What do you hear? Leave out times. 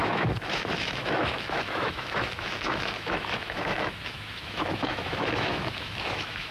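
Gritty crackling and scraping of a dung beetle rolling its dung ball over dry soil, as dubbed on a film soundtrack.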